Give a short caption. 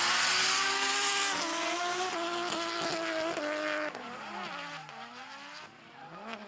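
Two drift cars sliding in tandem, their engines revving up and down over the screech of spinning tyres.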